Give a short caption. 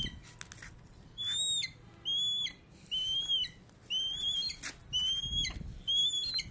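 Black kite calling over and over.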